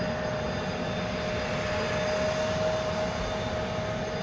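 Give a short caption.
Boeing 757-200's twin jet engines idling with the aircraft standing still: a steady rush with a constant whine.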